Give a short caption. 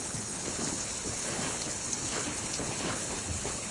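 Steady high hiss with a few faint drips and ticks scattered through it: water trickling and dripping at a frozen waterfall's ice column.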